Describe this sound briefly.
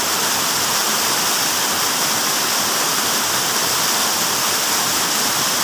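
Stream water rushing over a small rocky cascade: a steady wash of white water.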